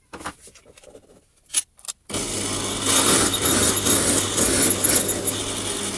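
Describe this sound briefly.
Bench drill press running and boring holes with a twist bit into a wooden board, in two long runs with a steady motor hum under the cutting noise. Between the runs, short metallic clicks and rattles as the bit is handled.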